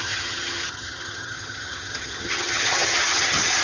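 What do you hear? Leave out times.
Drumstick-leaf and dal thoran sizzling in a nonstick pan over a high flame while a spatula stirs and turns it, with a few light taps of the spatula.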